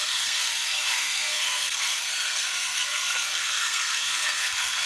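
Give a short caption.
Philips Norelco 9400 rotary electric shaver running steadily while its rotary heads are moved in small circles over beard stubble on the chin and neck.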